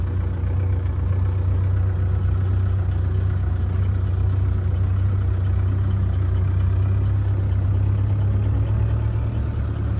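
Tractor diesel engine running steadily, an even low hum that holds at one speed throughout.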